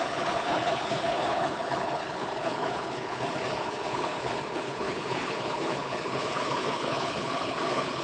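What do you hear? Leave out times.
Steady rush of air over a glider's canopy and through its open cockpit vent in flight, with a faint steady whistle in it.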